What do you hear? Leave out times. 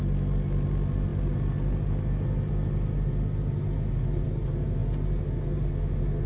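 Tractor diesel engine running at a steady road speed, heard from inside the cab: an even, unchanging drone.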